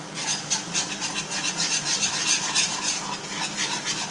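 Wire whisk scraping around a skillet, stirring a thick, thickening cheese sauce in quick, even strokes, about three a second.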